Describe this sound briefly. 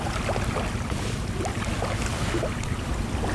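Low, steady wind rumble on the microphone, with a few faint small ticks scattered over it.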